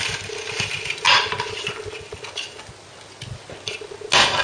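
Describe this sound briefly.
Fried meatball sausages sliding off a paper-lined plate into a glass baking dish, pushed along by a silicone spatula. Soft knocks, scraping and paper rustle.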